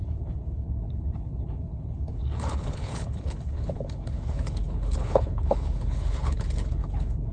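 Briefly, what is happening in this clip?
Chewing of a mouthful of cheesesteak, with paper wrapper crinkling and a cardboard takeout box being handled, over a steady low hum.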